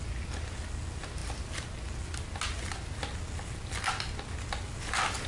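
Scattered light clicks and taps of a screwdriver and small screws against the plastic case of a portable DVD player as the screws holding the disc-drive mechanism are taken out, a few sharper clicks in the second half. A low steady hum lies underneath.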